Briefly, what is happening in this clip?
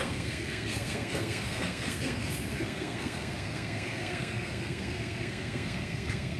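Container wagons of a long freight train rolling past: a steady rumble of steel wheels on the rails, with occasional short clicks.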